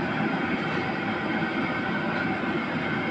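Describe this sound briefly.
Steady roar of a high-pressure gas wok burner running at full flame, with a few light clinks of a steel ladle against the wok.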